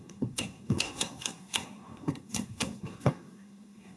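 Front-panel controls of an S1-90 oscilloscope being turned by hand, giving about a dozen sharp, irregular clicks over three seconds, then stopping.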